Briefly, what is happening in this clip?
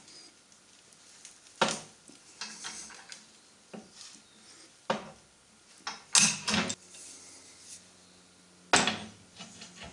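Steel handrail section being cold-bent by hand, giving irregular sharp metal clanks and scrapes.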